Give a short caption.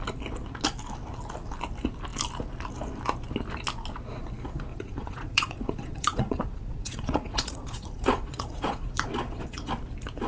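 Close-miked mouth sounds of a person chewing grilled spicy sea eel: irregular wet chewing and biting clicks.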